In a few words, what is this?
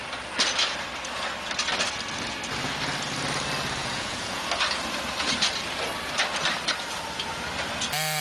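chainsaw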